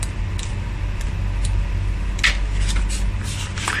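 Pages of a small paperback card guidebook being leafed through by hand: faint paper rustles and light clicks, with one sharper tick about two and a half seconds in, over a faint low hum.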